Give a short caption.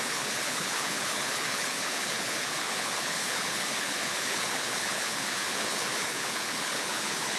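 Kaminari-daki, a 30-metre waterfall, falling onto rock: a loud, steady rush of water.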